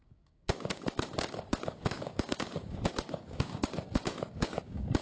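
Rapid, overlapping gunfire from a line of AR-15 carbines shooting a failure drill: each shooter fires a controlled pair to the chest, then a single headshot. The shots start about a second in and run close together until just before the end.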